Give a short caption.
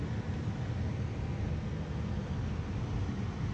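Steady hum and rush of air from a running furnace blower.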